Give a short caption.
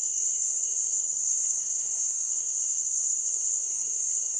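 Dense, steady high-pitched chorus of insects droning without a break, with a few faint clicks.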